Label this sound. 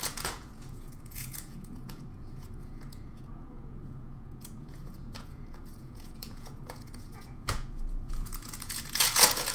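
card pack wrapper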